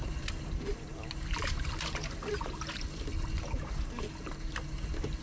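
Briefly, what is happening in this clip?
Bow-mounted electric trolling motor humming steadily on a bass boat.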